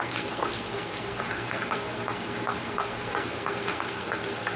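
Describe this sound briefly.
Beagle chewing and mouthing a Dentastix dental chew.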